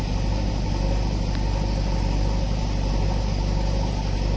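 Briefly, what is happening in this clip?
Mahindra Arjun 555 DI tractor's four-cylinder diesel engine labouring to pull a fully loaded trolley through deep mud.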